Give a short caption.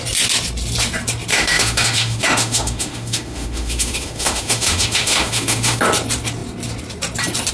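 A blade scraping the scales off a whole hilsa fish in quick, irregular strokes.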